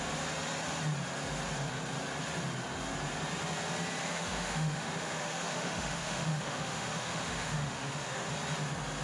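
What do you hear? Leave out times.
UAZ off-roader's engine revving hard as it pushes through deep mud.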